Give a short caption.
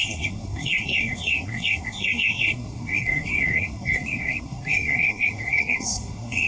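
Songbird chirping in fast trilled phrases, one after another with short gaps, over a steady low background rumble.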